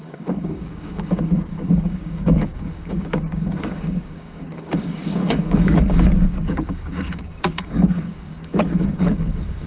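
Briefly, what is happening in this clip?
Irregular clicks and knocks of plastic ATV body panels and covers being handled and pressed into place.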